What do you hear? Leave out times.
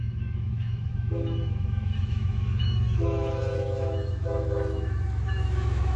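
Union Pacific freight locomotives approaching and rolling through a grade crossing.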